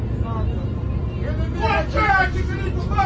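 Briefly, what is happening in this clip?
A man's raised voice and other passengers talking inside a bus, over the steady low rumble of its engine.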